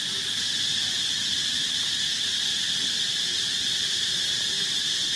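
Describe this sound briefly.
Steady high-pitched insect chorus, one unbroken drone with no breaks.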